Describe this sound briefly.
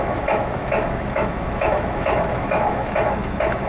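Fetal doppler speaker playing a baby's heartbeat.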